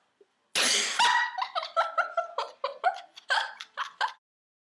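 A short noisy burst, then high-pitched laughter: a quick run of short 'ha' pulses lasting about three seconds before it stops.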